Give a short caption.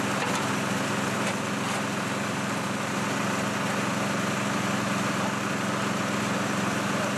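Small petrol engine of a portable water pump running steadily at constant speed, pumping muddy water out of a flooded excavation for a broken water main.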